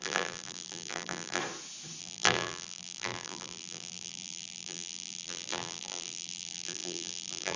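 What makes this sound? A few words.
hand tools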